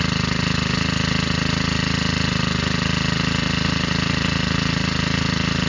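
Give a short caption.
Shindaiwa T344 string trimmer's two-stroke engine running shortly after a cold start.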